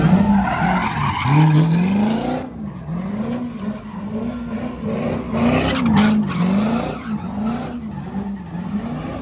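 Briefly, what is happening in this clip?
A car engine revving up and down over and over.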